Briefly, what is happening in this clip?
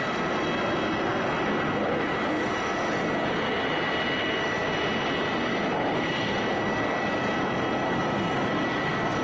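The twin jet engines of an Airbus A330-200 running at low taxi power as it taxis past. There is a steady rush of engine noise with a high whine held on several steady tones.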